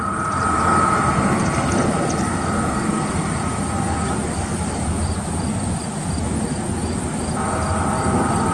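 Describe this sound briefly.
Distant horn of an approaching freight train, sounding several long blasts over a low rumble. Insects chirp and buzz steadily throughout.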